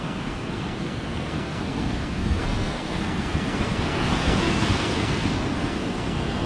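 Ocean surf breaking against a rocky shore, with one wave swelling and crashing about four seconds in. Wind buffets the microphone throughout.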